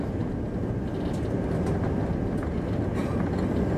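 Steady low rumble of jet airliner cabin noise, engines and rushing air heard from inside the cabin.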